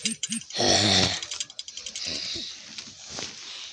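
A boy's loud, raspy groan lasting about half a second, about a second in, after two short vocal blips. Softer rustling of plush toys being handled follows.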